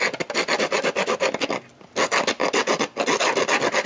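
A hand wood file rasped rapidly back and forth across a white PVC pipe elbow, shaving down the small moulded knob that sticks out from the fitting. The quick strokes break off briefly just under two seconds in, then resume.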